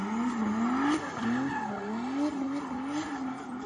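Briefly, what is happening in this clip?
Big-turbo 2JZ inline-six in a Lexus GS300 revving hard through a burnout and donuts, the rear tyres squealing.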